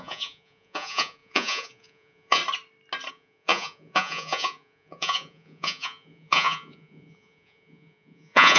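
A steel spoon scraping and knocking against a steel bowl and plate, about a dozen short, sharp scrapes and clinks, with the loudest and longest scrape near the end.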